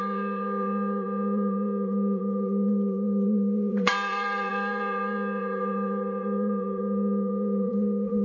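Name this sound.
bell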